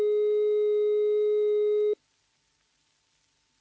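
British Post Office automatic-exchange 'number unobtainable' tone, a steady note without interruptions that cuts off suddenly about two seconds in. It signals that the dialled number cannot be obtained.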